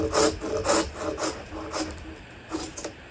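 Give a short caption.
Drawknife peeling bark off a log in repeated short pulled strokes, the blade rasping and scraping along the wood, with brief pauses between runs of strokes.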